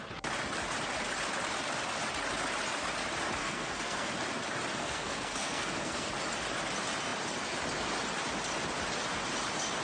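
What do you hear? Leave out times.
Heavy hail pelting down.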